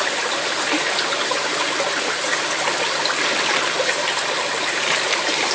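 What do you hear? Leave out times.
Running water: a steady, even rush with no break.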